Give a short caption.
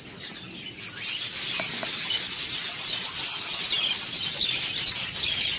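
Many small birds chirping together in a dense, high-pitched chatter that thins out and swells again.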